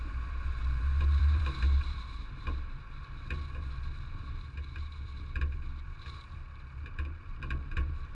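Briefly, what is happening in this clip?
Car driving along a gravel road: the engine runs steadily under heavy low rumble from wind and road, with scattered clicks of gravel under the tyres.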